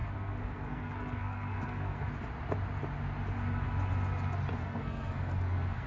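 Chickens making soft, short low calls over a steady low rumble, with a couple of light clicks near the middle.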